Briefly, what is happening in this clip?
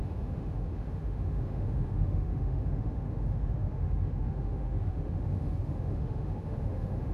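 A car driving at steady cruising speed, heard from inside the cabin: a steady low rumble of tyre and engine noise.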